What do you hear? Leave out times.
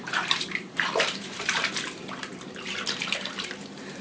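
Bathwater splashing and sloshing in a foamy tub as ferrets are washed by hand, in irregular splashes.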